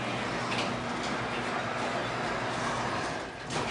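Chamberlain LiftMaster garage door opener running as the sectional door closes: a steady mechanical rumble and rattle with a constant hum, dipping briefly near the end.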